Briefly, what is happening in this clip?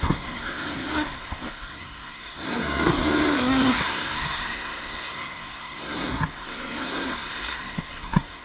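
Motocross bike engine heard from an onboard camera on a lap of a dirt track. The engine revs up in rising bursts several times and drops off between them, under a loud rush of wind, with short knocks from the bike over the dirt.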